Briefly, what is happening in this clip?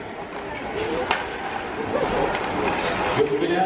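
Indistinct talk of people in the stands, echoing in a large ice hockey arena.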